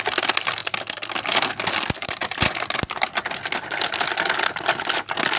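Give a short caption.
Clear plastic packaging bag crinkling and rustling as it is handled and opened, mixed with many sharp clicks and clacks of small plastic toy pieces.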